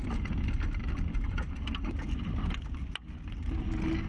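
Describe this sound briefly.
Strong wind buffeting the action-camera microphone, over the rush and hiss of water spraying off the hull of a Hobie Cat 16 catamaran planing fast in high wind.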